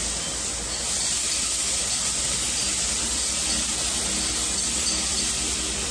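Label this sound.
frying pan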